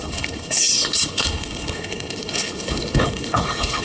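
Rice frying in a skillet on a camp stove, with a low sizzle and a wooden spoon stirring and knocking against the pan a few times; a brief, brighter hiss about a second in.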